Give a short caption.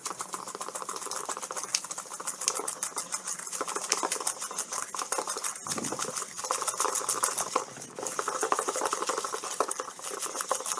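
Wire balloon whisk creaming butter and sugar by hand in a stainless steel bowl: fast, rapid clicking and scraping of the wires against the metal.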